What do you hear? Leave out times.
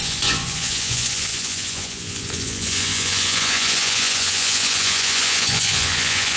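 Onions, green chillies and curry leaves sizzling in hot oil in an iron kadai, stirred with a metal slotted spatula that scrapes and taps against the pan.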